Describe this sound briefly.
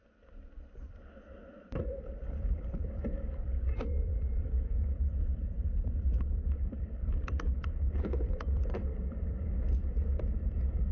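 Mountain bike descending a rough dirt forest trail, heard from a camera on the rider: a loud low rumble of wind and trail vibration with scattered clicks and rattles from the bike over roots and stones.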